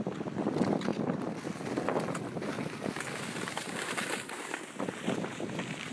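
Ice skate blades scraping and shuffling on rough, scratched natural canal ice in short, uneven strokes, with wind on the microphone.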